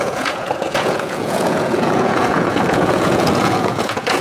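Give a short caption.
Skateboard rolling over rough pavement, with several sharp clacks of the board.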